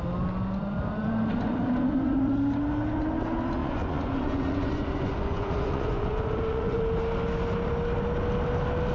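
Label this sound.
electric motorcycle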